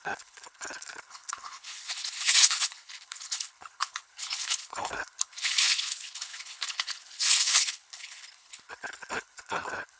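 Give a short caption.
Crinkly plastic wrappers of a toy capsule ball being unwrapped and crumpled by hand, in irregular bursts of rustling with short pauses between.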